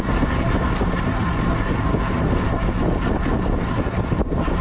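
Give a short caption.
Wind rushing and rumbling over a GoPro action camera's microphone on a moving road bike, mixed with tyre noise from the road, with a faint steady whine above it.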